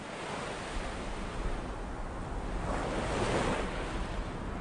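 Storm waves breaking over a seawall in typhoon winds, with wind rumbling on the microphone. The surf swells louder about three seconds in.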